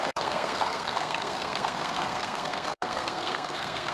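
Steady hiss of rain and a distant outdoor crowd, with no speech. The sound cuts out abruptly twice, about a third of a second in and at about three seconds, where the recording has been edited.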